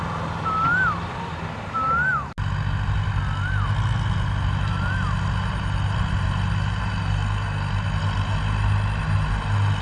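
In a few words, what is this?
tractor engine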